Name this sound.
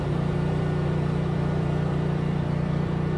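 mower engine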